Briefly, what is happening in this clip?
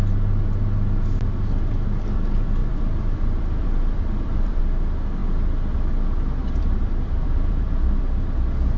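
Car engine and road rumble heard from inside the cabin while driving. The engine hum holds steady for a stretch.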